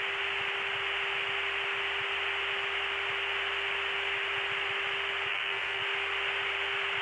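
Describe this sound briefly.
Steady radio static hiss on the cockpit radio audio, narrow in range like a voice channel, with a constant low hum tone under it: the channel is open but nobody is talking.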